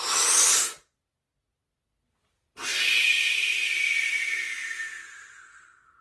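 A man takes a deep breath: a sharp inhale of about a second, a pause of nearly two seconds while he holds it, then a long audible exhale lasting about three seconds that slowly fades away.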